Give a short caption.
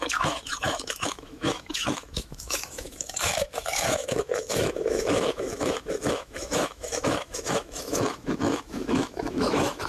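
Close-miked crunching and chewing of ice chunks coated in green powder: a dense, continuous run of sharp, crisp cracks as the ice is bitten and ground between the teeth.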